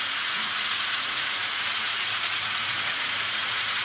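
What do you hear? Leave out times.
Chicken pieces, onions and spice powders sizzling in a pan with a steady hiss.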